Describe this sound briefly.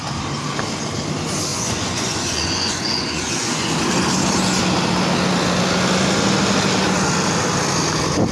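Automated side-loader garbage truck running, its engine revving up and down in long swells as the hydraulic arm works, lifting a cart to tip it into the hopper, with a short knock late on.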